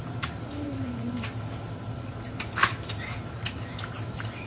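Close-miked eating sounds: scattered small clicks of chewing and lip smacking, with a louder click a little under three seconds in, over a steady low hum.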